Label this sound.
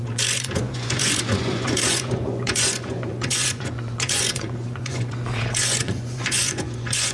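ratchet wrench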